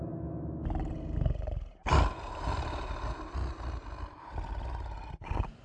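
A werewolf's roar, beginning with a sharp loud onset about two seconds in and running on, with a short loud burst near the end.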